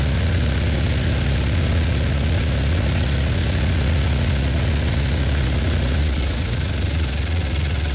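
Simplicity Sunstar garden tractor's 20 hp Kohler Magnum twin-cylinder engine running at a steady speed, then dropping in speed about five and a half seconds in and running unevenly.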